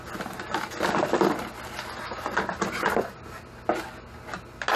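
Cardboard packaging rustling and scraping as a new cordless angle grinder is lifted out of its box, with a couple of sharp knocks near the end.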